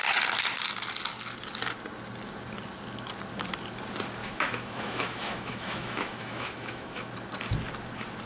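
A bite into a taco in an air-fried soft tortilla, crisp enough to give a loud crackling crunch for about a second, followed by quieter chewing crunches.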